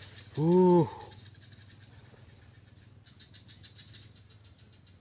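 A man's single short vocal sound, like a brief "hm" or "eh", about a second in, its pitch rising and falling. After it comes a quiet outdoor background with a steady faint high hum and a few soft ticks.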